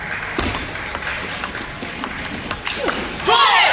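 Table tennis ball being hit back and forth in a short rally, a sharp click of bat on ball or ball on table about every half second.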